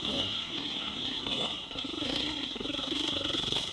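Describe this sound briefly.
Husqvarna 501 Enduro's single-cylinder four-stroke engine riding a dirt trail, its pitch rising and falling with the throttle.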